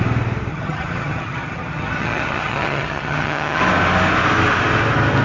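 Steady background road-traffic rumble, with a louder vehicle passing about three and a half seconds in.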